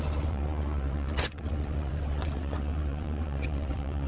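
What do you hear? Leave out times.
Cordless 2 CFM vacuum pump running with a steady low hum, pulling a vacuum on the refrigerant lines through the low-side hose.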